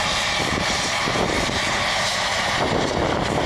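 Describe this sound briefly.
New Holland self-propelled forage harvester working alongside its tractor and trailer: a loud, steady machine drone with a high whine of several held tones.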